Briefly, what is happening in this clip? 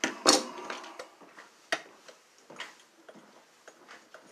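Scattered metallic clicks, knocks and rattles as electrical wires and a screwdriver are worked against a metal outlet box, fitting a ground wire to the box's green ground screw.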